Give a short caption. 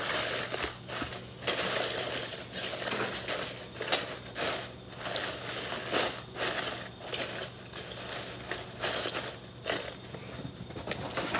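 Dry dead leaf litter crinkling and rustling in irregular bursts as a hand piles the leaves back over the substrate in a plastic tub.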